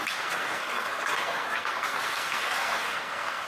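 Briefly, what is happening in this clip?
Live ice hockey play.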